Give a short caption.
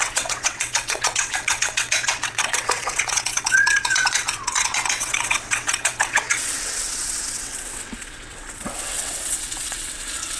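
Eggs and milk being beaten in a bowl.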